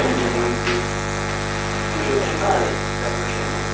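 Steady electrical mains hum on the recording, with faint, unintelligible murmured talk in the room a couple of times.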